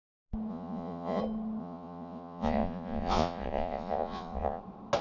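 Heavy steel parts of a welded bracket clinking and knocking against each other and the steel welding table as they are handled, several separate strikes with the loudest near the end, over a steady low hum. The sound starts after about half a second of silence.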